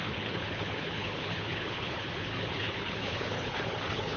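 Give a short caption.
Tractor-PTO-driven groundnut thresher running steadily, its drum, V-belts and pulleys turning together with the tractor engine in one even mechanical din.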